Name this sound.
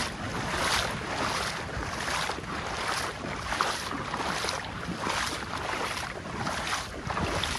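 footsteps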